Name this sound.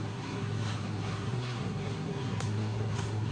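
engine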